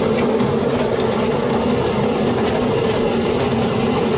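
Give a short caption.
A motor running steadily with an even hum.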